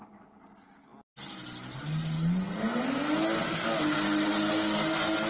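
BMW E36 Compact's M50 straight-six engine accelerating hard: after a short break, the revs climb steadily for about a second and a half and are then held high. A quieter engine runs before the break.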